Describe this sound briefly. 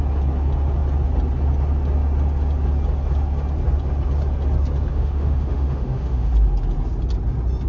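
A Trabant 601's air-cooled two-cylinder two-stroke engine running while the car drives, heard from inside the cabin with road noise.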